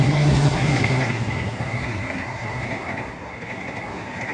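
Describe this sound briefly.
A level-crossing warning alarm repeats a two-tone chime over the drone of an approaching diesel locomotive.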